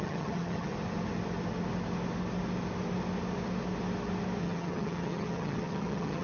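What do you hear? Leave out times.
A car driving at a steady speed, heard from inside the cabin.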